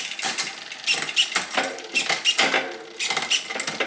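SRAM GX Eagle AXS wireless rear derailleur shifting the chain down a Shimano 12-speed cassette while the drivetrain turns in a stand: a run of clicks, about two or three a second, as the chain drops from cog to cog, each with a short high whir from the derailleur's motor.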